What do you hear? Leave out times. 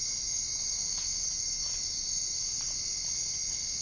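Steady chorus of rainforest insects, high-pitched and unbroken.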